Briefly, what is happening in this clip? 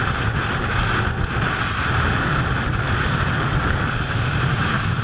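Loud, steady freefall wind rushing over a helmet-mounted camera's microphone during a skydive.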